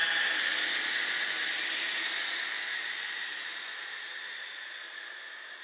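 A designed horror ambience: a rushing, static-like noise drone, with its hiss strongest in the upper middle, that fades slowly and steadily.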